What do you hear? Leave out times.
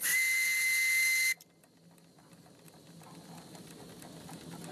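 Model Ransomes compound traction engine under steam, running with a steady mechanical noise and a low hum.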